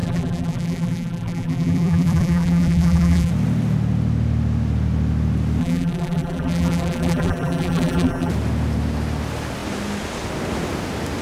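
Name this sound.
boat engine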